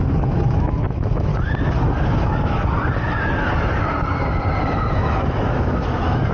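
Runaway Mine Train roller coaster running along its track, a loud steady rumble of the train mixed with wind on the microphone. A few high wavering tones rise and fall over it in the middle of the stretch.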